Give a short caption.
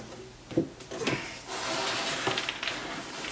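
Wooden pendulum machine being handled: scattered light knocks and clicks of wood and thin frame rods against the oak base.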